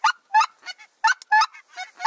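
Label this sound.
goose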